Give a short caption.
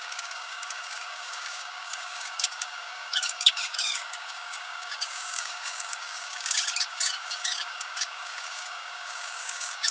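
Hand woodworking at a bench.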